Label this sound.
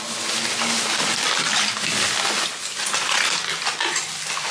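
aluminium foil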